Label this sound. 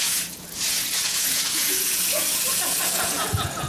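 rain stick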